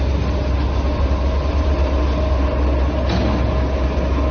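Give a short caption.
Hot laminating machine running with a steady low hum and a faint steady whine, while clear plastic laminating film is pulled by hand over its steel rollers.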